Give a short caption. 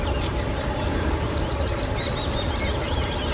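Small birds chirping and twittering in the background, over a steady low rumble and a faint, constant hum.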